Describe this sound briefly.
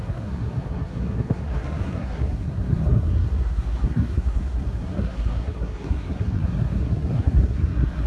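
Wind buffeting the microphone.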